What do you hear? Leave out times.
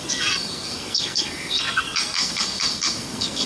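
Siberian jays calling with a mix of short, varied chirps and whistles, like a parrot's tweet.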